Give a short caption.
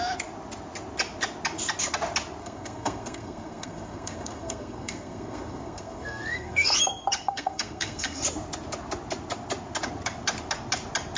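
Indian ringneck parrot in a cage.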